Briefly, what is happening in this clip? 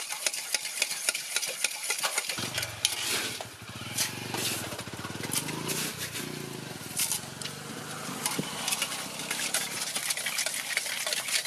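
A few separate sharp clinks of glass and metal.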